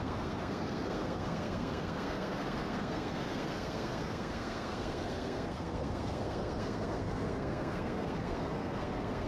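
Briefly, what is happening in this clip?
Ocean surf breaking on a sandy beach, a steady rushing noise, with wind buffeting the microphone.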